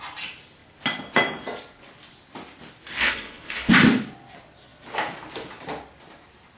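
Irregular metallic clanks and knocks, about a dozen, as the steel cylinders of a homemade wood-gasifier burner are handled, the loudest about three and a half seconds in.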